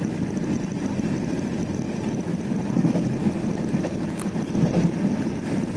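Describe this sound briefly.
Steady low rumble of a moving passenger train heard from inside a 2nd AC coach, with two faint clicks along the way.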